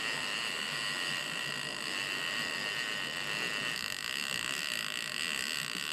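Steady running noise of a trolling boat under way, with engine and water sounds on deck. It grows louder and brighter about four seconds in.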